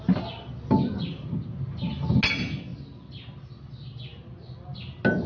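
Birds chirping in short, repeated downward-sliding calls, with a few sharp knocks, the loudest about two and a half seconds in.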